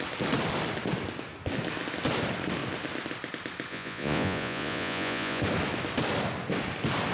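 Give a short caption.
Continuous blank gunfire from rifles and machine guns: rapid, overlapping shots and fast bursts with hardly a pause.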